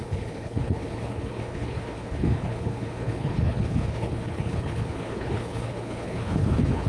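Steady low hum of a mechanical fan in the room, with a sharp low knock about half a second in and a few softer low bumps later.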